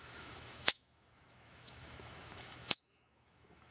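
Two sharp metallic clicks about two seconds apart: the blades and implements of a multi-blade slip-joint pocket knife snapping on their backsprings as they are worked. A faint steady insect chirr sits underneath.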